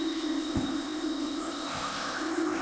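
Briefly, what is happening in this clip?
Single-disc rotary floor scrubber shampooing a carpet and a wet vacuum sucking at its fringe, both motors running together steadily with a constant hum.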